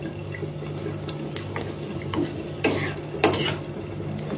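Bay leaves sizzling softly in hot ghee in a small steel tempering pan. A metal spoon clicks and scrapes against the pan once at the start and twice about three seconds in.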